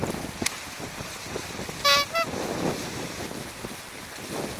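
A short double toot, a clear tone with overtones, a little over one and a half seconds in; the second note is shorter than the first. It sits over a steady rush of wind and flowing water, with a single sharp click about half a second in.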